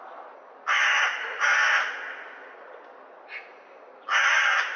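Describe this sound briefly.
Crows cawing.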